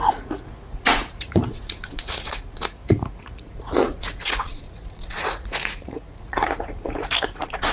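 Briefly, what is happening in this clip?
Close-up eating of raw marinated shrimp: dense, irregular crunching, chewing and wet mouth clicks.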